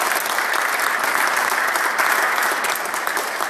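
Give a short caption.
Audience applauding.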